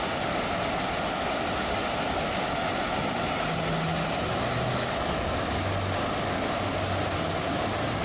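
Steady rush of falling and splashing water from the water park's waterfalls, an even hiss with no breaks, with a faint low hum of distant voices.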